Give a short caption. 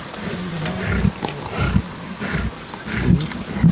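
Lions feeding on a waterbuck carcass.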